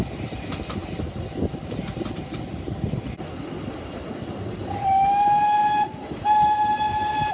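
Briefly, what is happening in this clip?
Narrow-gauge railway carriages running along the track with a steady rumble and rattle.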